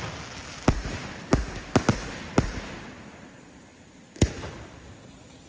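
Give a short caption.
Aerial fireworks bursting: a long run of sharp bangs, each with an echoing tail, some coming in quick clusters of three or four.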